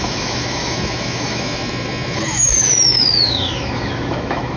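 A 2001 Haas VF-2 vertical machining center's spindle running at 10,000 RPM with a steady high whine. About two and a half seconds in, the whine falls in pitch and fades as the spindle spins down.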